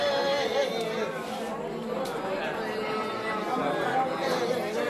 Last night of the funeral ritual celebrated in San Basilio de Palenque.
Zoom H2n inner microphones
XY mode, head's level